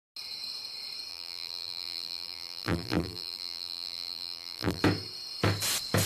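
Crickets chirring steadily, with short low thumps, two pairs about two seconds apart and then three closer together near the end.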